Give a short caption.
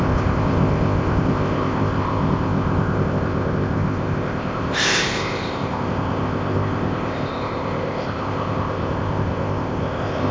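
Hiroshima Electric Railway streetcar no. 712 pulling away from the stop and running off along the street track, its motor and wheels on the rails heard over road traffic.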